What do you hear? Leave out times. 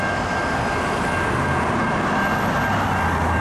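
Freight train approaching from a distance: low locomotive rumble and rail noise over a constant background hum.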